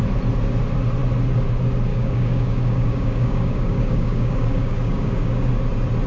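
John Deere 9560 STS combine running steadily while harvesting barley, heard from inside the cab: a constant low drone of the diesel engine and threshing machinery.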